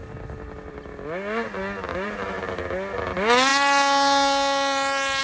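Ski-Doo 600RS race snowmobile's two-stroke engine: a few short throttle blips rise and fall, then about three seconds in it is opened wide and held at high revs, loud and steady, until it cuts off abruptly near the end.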